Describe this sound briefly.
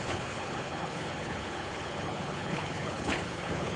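Flight deck of a Boeing 737-800 accelerating on its takeoff roll at takeoff thrust.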